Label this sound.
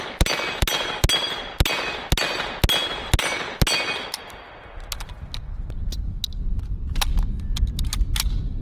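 gunfire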